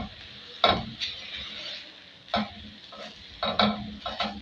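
Minced beef being stirred in a frying pan. The utensil scrapes and knocks against the pan at irregular moments over a faint sizzle.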